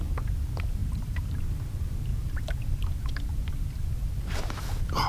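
Water sloshing around a fishing kayak's hull under a steady low rumble, with scattered small ticks. Near the end there is a brief louder rush and then a short higher sound.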